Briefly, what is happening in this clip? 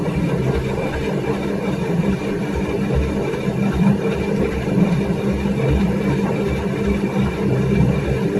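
Whirlpool FL5090/A front-loading washing machine's drain pump running with a steady hum, pumping the wash water out of the drum.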